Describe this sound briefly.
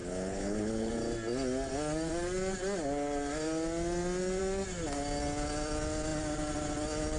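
Yamaha RX-King's single-cylinder two-stroke engine through a B2M aftermarket racing exhaust, heard from the saddle while riding.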